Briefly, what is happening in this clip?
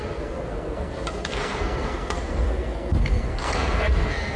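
Badminton rally.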